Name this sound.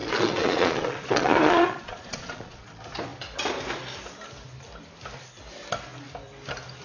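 clatter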